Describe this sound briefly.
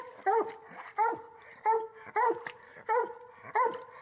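Black and tan coonhound barking treed at the foot of a tree.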